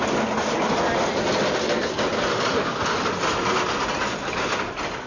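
Metal hand cart rolling close by over rough pavement, its wheels and frame rattling loudly and steadily.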